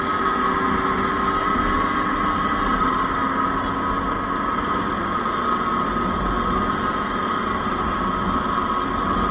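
Two-stroke motorcycle engines running, a steady mechanical hum with a few held tones.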